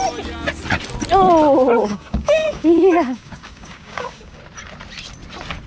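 A dog whining in two drawn-out cries: a long falling one about one and a half seconds in, then a shorter one near three seconds.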